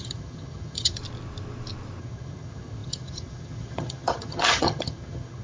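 Miniature Glock 45 keychain model pistol being handled, its small parts giving a few faint clicks, then a quick cluster of sharp clicks and taps about four to five seconds in as it is set down on a table with its keyring clasp.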